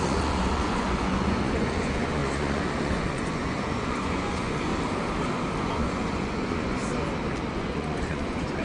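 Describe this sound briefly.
City street traffic: a steady hum of car engines and tyres, with indistinct voices of passers-by.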